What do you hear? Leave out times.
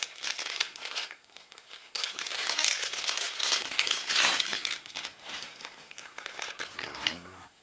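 Thick plastic outer bag of a US MRE crinkling as it is cut open and handled.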